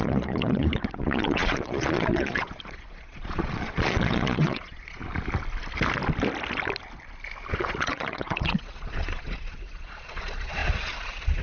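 Water splashing and gurgling around a swimmer's action camera in irregular surges, as the swimmer surfaces and moves through the water to the rocks.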